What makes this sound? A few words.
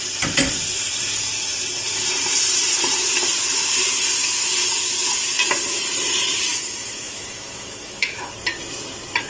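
frying food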